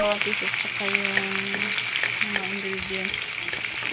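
Onion, garlic and tomato sizzling in hot oil in a metal wok, stirred and pushed around with a wooden spatula: a steady crackle with small pops.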